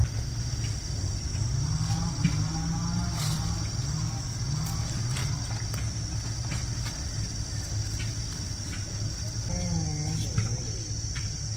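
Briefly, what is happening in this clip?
Steady high-pitched drone of insects.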